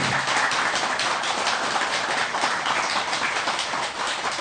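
A roomful of people applauding, many hands clapping steadily together.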